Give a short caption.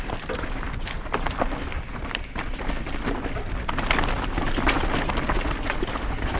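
Wind buffeting the microphone while moving fast over loose rock, with constant rattling and clattering of stones and gear.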